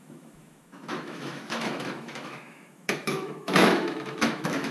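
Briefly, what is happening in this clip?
Wire oven racks of a gas range being pulled out of the oven, metal rattling and scraping along the rack supports in three bursts, the last two the loudest.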